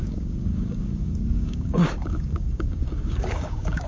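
Water sloshing and lapping as someone wades waist-deep through a river, over a steady low rumble, with a louder splash about two seconds in.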